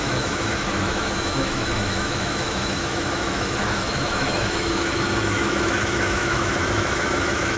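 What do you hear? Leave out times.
Car engine idling steadily.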